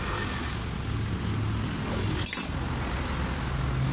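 A single sharp metallic clink about two and a half seconds in, as metal parts or a tool knock together while a diesel injection pump is reassembled on a metal workbench. A low steady hum runs underneath.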